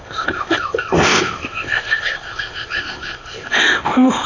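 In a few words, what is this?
laughter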